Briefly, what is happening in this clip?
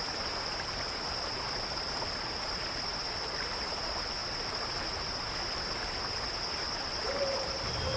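Tropical rainforest at night: a steady, high-pitched insect chorus drones without a break over a constant hiss.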